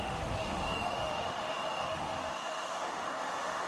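Bombardier CRJ1000 regional jet's twin rear-mounted GE CF34 turbofans running as it moves along the runway: a steady high whine over a rushing roar. The low rumble eases about two and a half seconds in.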